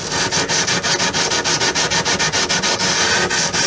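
220-grit sandpaper rubbed by hand in quick short back-and-forth strokes over the edge of a mahogany guitar body, lightly sanding a new wood patch, several strokes a second.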